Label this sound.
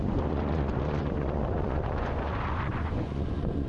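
wind noise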